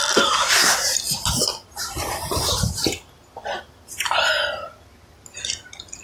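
A person chewing right at the phone's microphone: irregular wet crunches and mouth noises in bursts of uneven length, loudest in the first second.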